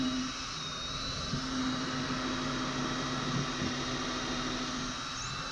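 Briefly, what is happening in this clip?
Ryobi cordless drill running steadily as its bit bores a dowel pin hole into a block of wood, the bit working hard enough to make the wood steam.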